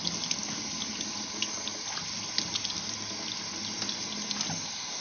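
Kitchen faucet running steadily into a stainless steel sink, the stream splashing over a puppy being rinsed under it, with small drips and splashes scattered through.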